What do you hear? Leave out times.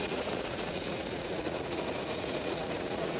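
Rotax two-stroke kart engine at racing speed, heard from on board the kart, its pitch climbing as it accelerates and falling as the driver lifts for corners, several times over.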